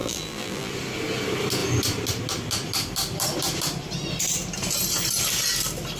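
Quick light metallic taps, about five a second for roughly two seconds, as the piston pin is worked through the piston and small-end needle bearing of a Yamaha RX135 two-stroke engine, followed by a couple of seconds of looser metal clatter.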